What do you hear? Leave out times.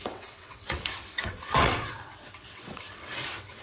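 Electric hand mixer running steadily.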